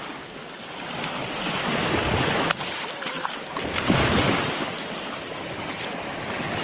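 Small surf waves breaking and washing up the shallows at the water's edge, swelling and ebbing, with wind buffeting the microphone.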